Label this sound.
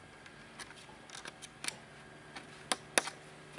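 hand tools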